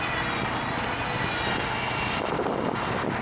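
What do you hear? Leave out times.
Road traffic.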